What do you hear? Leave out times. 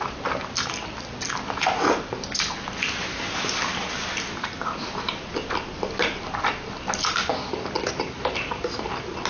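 Close-miked eating: spicy rice vermicelli slurped into the mouth and chewed, with wet smacking and chewing throughout.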